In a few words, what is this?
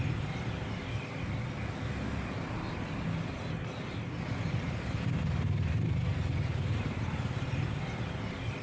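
tuk-tuk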